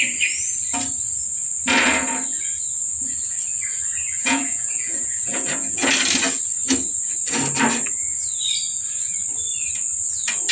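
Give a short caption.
Steady high-pitched insect drone with scattered bird chirps, and a few sharp knocks or taps.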